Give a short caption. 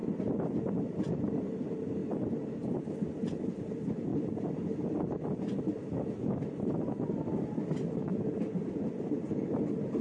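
Train running on the rails: a loud steady rumble with the clickety-clack of wheels over rail joints.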